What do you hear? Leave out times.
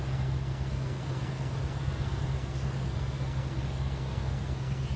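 Light single-engine airplane (Cessna 172R, Lycoming four-cylinder engine and propeller) droning steadily in flight, heard inside the cabin; its note shifts slightly a couple of times.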